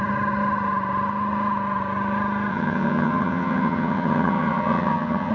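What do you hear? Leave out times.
Pickup truck engine running at a steady pitch, a constant drone with no revving.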